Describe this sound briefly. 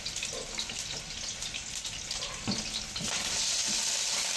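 Squid stir-frying in a hot pan, sizzling steadily as it is stirred.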